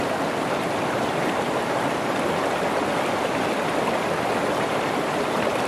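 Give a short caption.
Steady rush of running water, like a stream, without a break.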